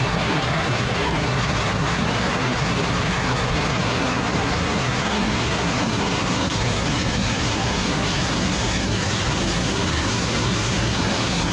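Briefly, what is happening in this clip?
Waterfall close by: loud, steady rushing of falling water.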